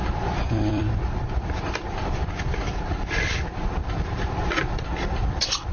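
Steady low background rumble, with a few light clicks and rattles of the plastic charger case and circuit board being handled as the board is lifted out, the last two close together near the end.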